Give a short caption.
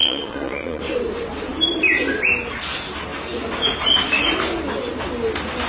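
Doves cooing in a repeated low call, with many short high chirps from other small birds over it.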